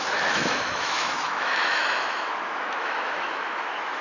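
A person breathing close to the microphone, a few soft breaths over a steady outdoor hiss, with a brief bump at the very start.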